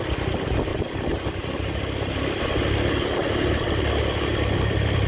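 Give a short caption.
Honda Tiger's single-cylinder four-stroke engine running steadily under way as the motorcycle is ridden along the road.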